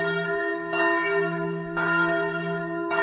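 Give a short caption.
A single large church bell, bell 1 of the peal, tolling alone.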